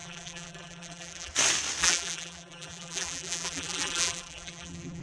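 Thin clear plastic packaging bag crinkling and crackling as hands open it and pull out its contents, loudest in bursts about one and a half seconds in, around two seconds and near four seconds.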